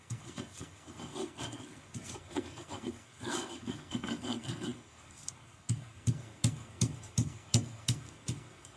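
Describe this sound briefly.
Stone pestle grinding garlic and seasonings in a stone mortar (Indonesian cobek and ulekan).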